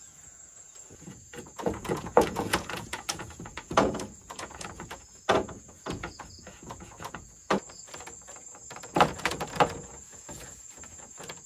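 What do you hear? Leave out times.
A steady, high-pitched chirr of insects runs throughout.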